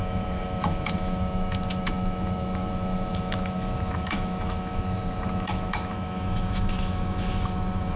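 Scattered, isolated sharp clicks of a hand screwdriver and small metal hardware being worked on the CNC router's gantry. They sound over a steady hum of several fixed tones from the router's powered servo motor.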